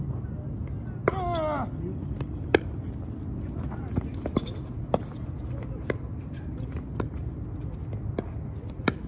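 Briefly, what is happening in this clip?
Pickleball paddles striking a hard plastic ball in a long doubles rally, with the ball bouncing on the court.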